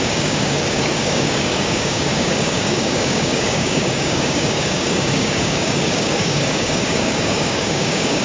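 Steady rushing of a shallow stream tumbling over rocks.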